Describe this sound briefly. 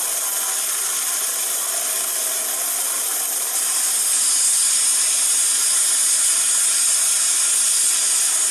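Turbine helicopter's engine running on the helipad.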